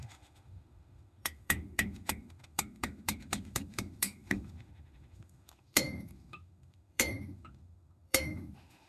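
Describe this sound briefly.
Hammer blows on a brass drift set in the hub of a steel multi-groove combine pulley.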